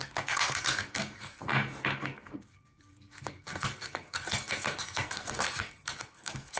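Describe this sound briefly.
A deck of tarot cards being shuffled by hand.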